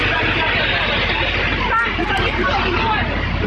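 A vehicle engine running with a steady low hum, under the babble of a crowd of people talking at the scene.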